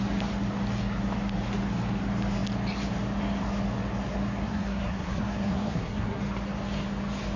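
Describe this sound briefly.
A steady hum with a constant low tone under an even hiss, holding level throughout. Faint soft swishes of a cloth wiping a whiteboard come through now and then.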